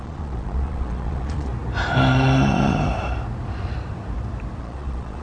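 A man lets out one long, voiced sigh about two seconds in, over a steady low hum.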